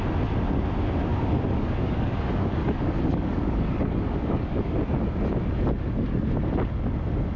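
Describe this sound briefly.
Wind buffeting the microphone while riding a bike along a road: a steady, loud rush with a low rumble underneath.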